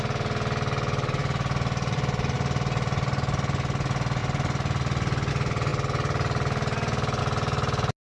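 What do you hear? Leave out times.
Engine of a small motorized outrigger boat running steadily under way, a loud even drone with a strong low hum.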